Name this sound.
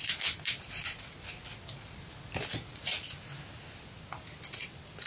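paper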